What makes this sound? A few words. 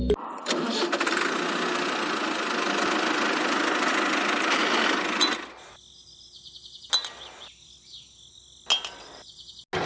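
electric motor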